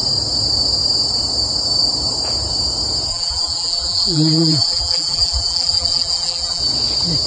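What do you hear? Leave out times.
Steady, shrill insect chorus at two high pitches, going on without a break. Faint voices murmur briefly a few times.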